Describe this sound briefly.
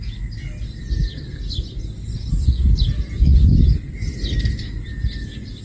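Many small birds chirping in quick, scattered calls over an irregular low rumble.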